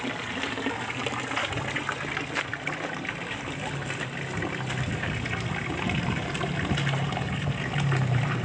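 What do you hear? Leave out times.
Steady rush of water pouring from a pipe into a drained concrete fish pond and splashing into the shallow water.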